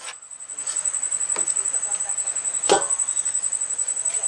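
Large knife chopping through grilled chicken legs onto a wooden cutting board: a light chop and then a sharper, louder one about three seconds in. A steady high-pitched trill runs underneath.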